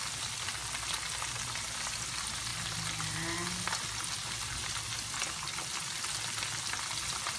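Kunafa-wrapped shrimps shallow-frying in oil in a pan over low heat: a steady sizzle with fine crackling.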